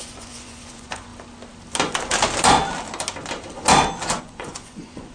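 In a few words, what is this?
power tool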